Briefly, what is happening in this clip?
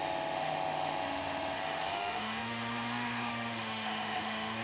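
Earthquake E43 one-man auger's 43cc two-stroke engine boring a post hole in root-filled clay.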